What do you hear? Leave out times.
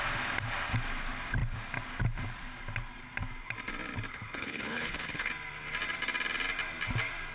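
Motocross dirt bike engine revving up and down as the rider throttles and shifts around the track, heard from a helmet-mounted camera with wind noise on the microphone.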